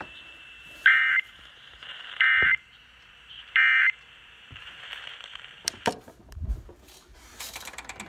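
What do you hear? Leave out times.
Emergency Alert System end-of-message data tones from a small portable radio's speaker.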